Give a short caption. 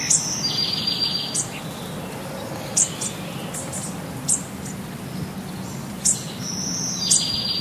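Bird calling.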